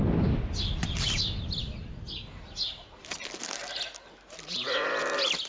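Farm ambience: a single livestock bleat about four and a half seconds in, over repeated short high bird chirps, with a low thud at the very start.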